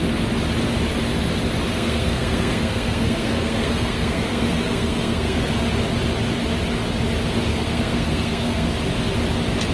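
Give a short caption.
Ferry's engine running steadily under way, a constant low hum over the rush of water and wind.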